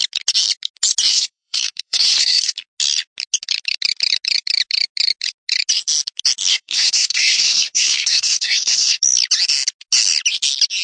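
Recorded swiftlet calls used as a lure sound for swiftlet houses: a dense, rapid twittering chatter. It is broken by many brief, abrupt silent gaps from the editing.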